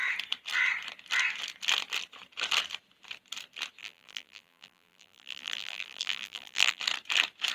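A foil spice packet crinkling and being tapped as powder is shaken out of it: a run of quick, sharp rustles and taps, a pause of about two seconds in the middle, then more crinkling.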